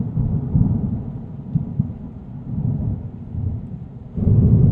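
Thunder rumbling low and rolling, rising and falling and swelling louder about four and a half seconds in.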